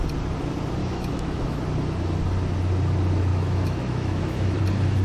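Steady background rumble and hiss with a low hum that grows louder about two seconds in.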